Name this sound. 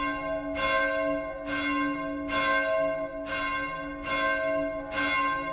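church bell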